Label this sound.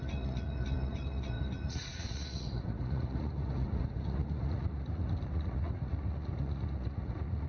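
diesel locomotive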